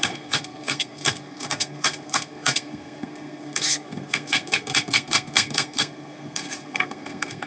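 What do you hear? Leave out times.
Kitchen knife chopping on a plastic cutting board.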